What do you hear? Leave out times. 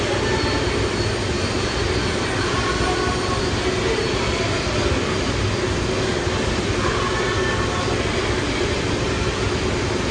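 Shop machinery running with a steady, unchanging drone and low rumble.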